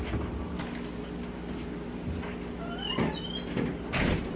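Household knocks over a steady low hum, with a few short high squeaks about three seconds in and a loud thump about four seconds in.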